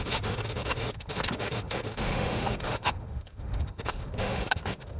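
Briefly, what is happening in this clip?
Bricklaying by hand: a steel trowel scrapes mortar and taps bricks down onto their bed, giving a string of short scrapes and knocks, over a steady rushing background noise.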